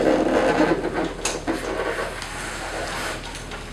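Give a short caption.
A stand-up paddleboard being flipped over and set back down on sawhorses.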